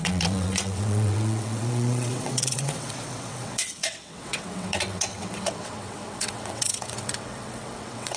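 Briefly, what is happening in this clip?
Click-type torque wrench tightening lug nuts to 140 ft-lb: repeated sharp clicks and metallic clinks of the wrench and socket on the nuts, in several short bursts.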